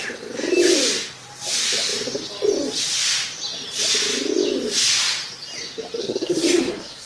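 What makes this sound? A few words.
pigeon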